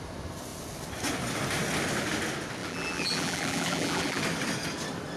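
Metal roll-up shutter door rattling and squealing as it rolls, lasting several seconds, with a few brief high-pitched squeals in the middle.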